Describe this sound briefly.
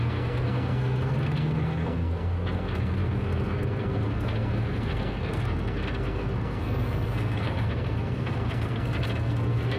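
Bus engine and road noise heard from inside the passenger cabin while riding.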